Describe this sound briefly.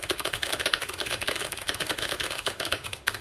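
Fast, continuous typing on a mechanical keyboard with Kailh BOX Jade clicky switches and MT3 PBT keycaps in an all-aluminium ID80 case: a dense stream of sharp key clicks.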